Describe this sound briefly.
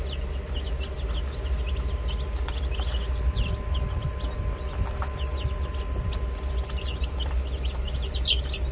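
A brood of three-day-old Easter Egger chicks peeping constantly.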